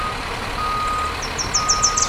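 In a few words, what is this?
reversing alarm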